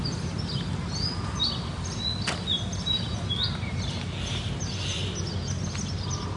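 Small birds chirping in many short, high calls over a low, steady background rumble.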